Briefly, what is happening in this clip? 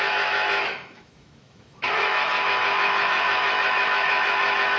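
Electric citrus juicer motor whirring as halved oranges are pressed onto its spinning reamer.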